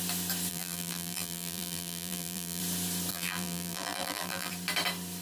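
Chopped onions frying in mustard oil in a kadhai, sizzling steadily while a steel spatula stirs them. Near the end come two quick runs of clicks as the spatula scrapes and taps the pan, over a steady low hum.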